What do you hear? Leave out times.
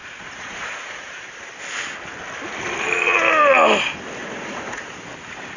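Sea surf washing against a rocky shore, with wind on the microphone and scattered small knocks.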